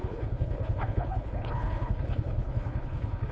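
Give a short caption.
Motorcycle engine idling with a steady low rumble while stopped, with faint voices in the background.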